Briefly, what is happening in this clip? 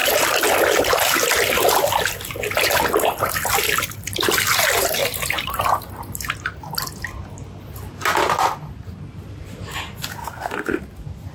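Hands sloshing and swishing through thick muddy water in a plastic basin, in stretches of splashing with short pauses between.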